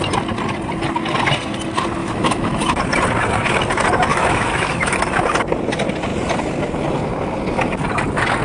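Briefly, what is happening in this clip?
JCB backhoe loader at work, its diesel engine running as the bucket digs rocky soil.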